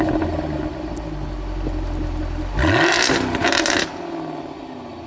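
Jaguar F-Type R's supercharged 5.0-litre V8 running at a high idle just after start-up. About two and a half seconds in it is given one quick rev blip lasting about a second, then drops back to a lower, quieter idle.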